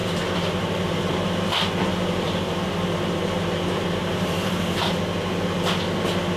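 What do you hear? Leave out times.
Microwave oven running with a low, steady hum. A few faint short sounds come over it.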